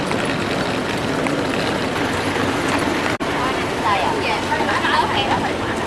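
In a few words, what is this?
vehicle interior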